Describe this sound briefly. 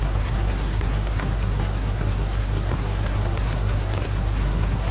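Steady hiss with a low, even mains hum, no other sound: the background noise of an old video transfer.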